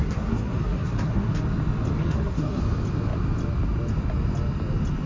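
Honda CB500X motorcycle cruising at a steady road speed: its parallel-twin engine runs steadily under a dense, even rumble of riding noise.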